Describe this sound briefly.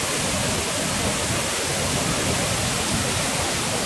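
Ousel Falls, a waterfall in spate, heard close up from its base: white water pouring over the rock ledge and crashing into the pool as a steady, unbroken rush.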